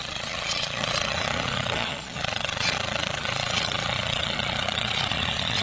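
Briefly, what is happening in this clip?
Tractor diesel engine running steadily with a low chugging note.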